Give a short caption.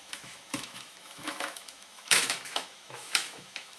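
Scattered clicks and knocks of a cable clip being unhooked and a detachable speaker cabinet being pulled off a portable record player's case.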